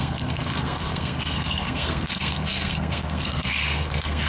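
Knife working along a flathead fillet on a wooden cutting board, separating the scaled skin from the flesh: a run of short scrapes and crackles, the loudest about two seconds in.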